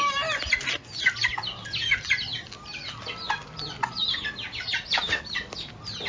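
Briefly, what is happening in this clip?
Chickens clucking, with many short high-pitched calls in quick succession.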